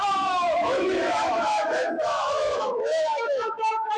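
A crowd of men shouting slogans together, loud and unbroken, many voices held in long drawn-out calls.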